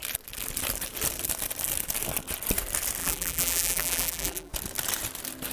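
Thin plastic wrapping crinkling and crackling as a small package is handled and opened by hand. Dense, irregular crackles go on throughout.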